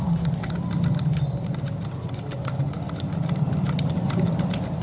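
Small irregular clicks and ticks of a GoPro Shorty's metal thumbscrew being turned through the camera's mounting fingers by hand, over a steady low hum.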